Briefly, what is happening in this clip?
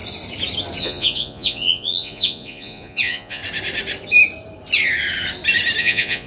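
Caged orange-headed thrush singing vigorously and almost without stopping: fast, varied runs of high whistles, trills and clipped chattering notes, broken by a few short pauses.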